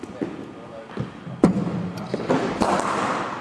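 Cricket balls knocking in an echoing indoor sports hall: a few light knocks, then one sharp knock with a ringing echo about a second in.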